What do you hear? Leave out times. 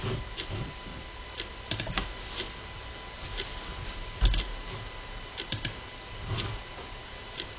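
Scattered soft clicks from a computer mouse and keyboard.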